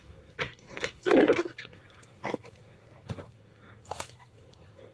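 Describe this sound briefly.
Bundles of dry brushwood crackling and crunching as they are carried and dropped onto a brush pile, among scattered snaps and steps on dry ground.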